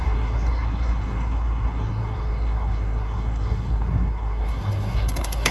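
Steady low outdoor rumble with faint bird chirps. Near the end a rapid, even ticking starts, about eight ticks a second, with a single knock among it.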